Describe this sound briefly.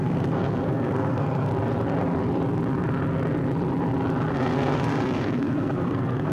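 Sukhoi Su-57 fighter's jet engines at high power during aerobatic manoeuvres.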